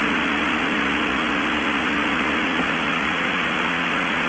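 Steady hiss with a low electrical hum on an open radio commentary audio line carrying no voice.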